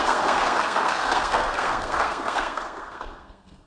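Audience applauding, a dense patter of many hands clapping that dies away about three seconds in.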